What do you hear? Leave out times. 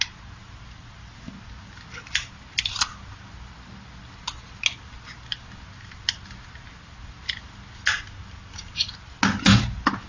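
Plastic clicks and rattles of a three-AA battery box being handled and its snap-on cover slid shut, a dozen or so separate small clicks.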